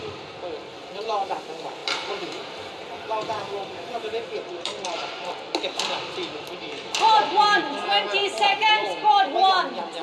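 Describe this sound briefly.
Speech: a coach talking close up to a badminton player, with a few sharp clicks.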